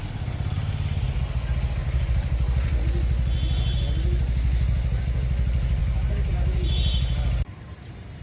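A motor vehicle engine running close by: a steady low rumble with a fast even pulse, and two short high tones about three and a half and seven seconds in. The sound cuts off abruptly about seven and a half seconds in, leaving quieter outdoor ambience.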